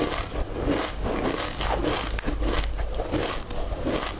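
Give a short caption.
Close-miked chewing of a mouthful of dry black seeds: a dense, continuous crunching and crackling, with a metal spoon scraping the steel tray now and then.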